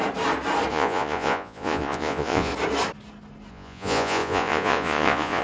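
Hand sanding block with coarse sandpaper scrubbing over a cured fiberglass-and-epoxy patch on a windsurf board's nose, smoothing the edge of the patch flat. Three runs of rapid back-and-forth strokes, with short breaks about one and a half and three seconds in; the sanding stops shortly before the end.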